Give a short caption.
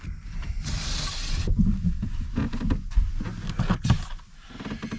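Irregular knocks, thumps and rustling as a person shifts about and handles gear inside a pickup's camper shell.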